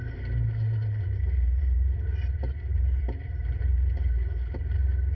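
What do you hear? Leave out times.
Polaris RZR 1000 side-by-side's parallel-twin engine running at low speed while crawling over rock, its pitch rising and falling with the throttle, heard from inside the open cab. A few short knocks come through now and then.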